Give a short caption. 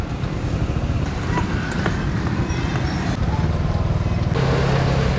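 Low, rattling rumble of a glass-cased street-food pushcart rolling on its spoked wheels over concrete.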